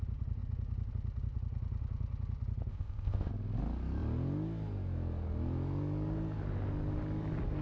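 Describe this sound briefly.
Quad bike (ATV) engine running hard as it pulls away and rides along a dirt track, its pitch climbing and dropping again and again as the throttle is opened and closed. Heavy wind noise on the microphone at speed.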